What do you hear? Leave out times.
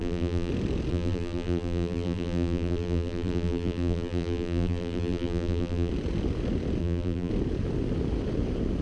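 Light aircraft's engine and propeller running steadily in low flight, heard as a loud, even drone mixed with wind rush.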